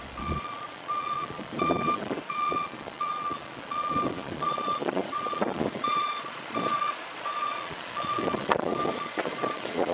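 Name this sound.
water truck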